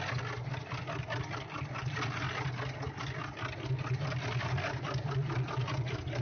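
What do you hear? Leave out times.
Cement mixer running steadily with a low hum, its drum turning a load of clothes through soapy water that sloshes and splashes inside: the mixer is doing the wash as a makeshift washing machine.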